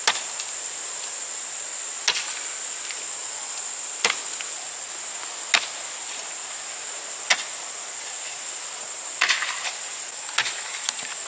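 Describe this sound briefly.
A metal hoe blade chopping into hard, dry soil.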